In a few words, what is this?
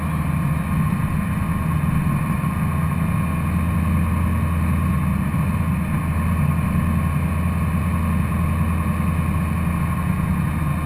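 diesel engine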